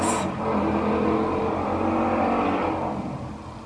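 Loud road vehicle going past on a city street, its steady engine drone fading away near the end.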